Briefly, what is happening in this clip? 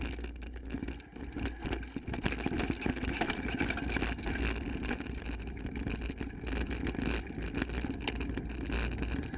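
Kona hardtail mountain bike riding fast down dirt forest singletrack: wind buffeting the action camera's microphone, with tyre rumble and the bike rattling over bumps.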